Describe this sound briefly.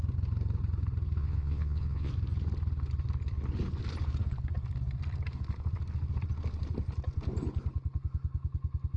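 KTM dirt bike engine running steadily at low speed over a rocky trail, with rocks clattering and knocking under the tyres. The engine note dips briefly for a moment late on.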